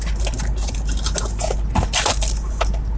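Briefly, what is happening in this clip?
Scattered small clicks, taps and rustles of a phone and its charging cord being handled and swapped.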